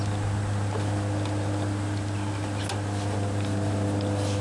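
A steady low hum throughout, with faint ticks and one sharp click about two and a half seconds in as hands bend over a wire on the open generator.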